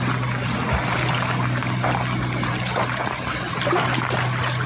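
Water sloshing and lapping, with scattered small splashes, over the steady low hum of a boat engine.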